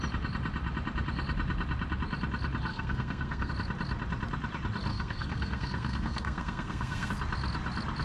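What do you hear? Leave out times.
Insects chirping in a steady, evenly pulsing chorus over a low rumble of distant traffic.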